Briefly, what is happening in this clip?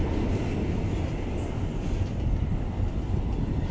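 Wagons of a pulp freight train rolling past close by: a steady heavy rumble of steel wheels on rail.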